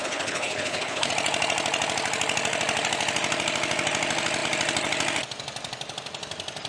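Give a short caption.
Construction machinery running.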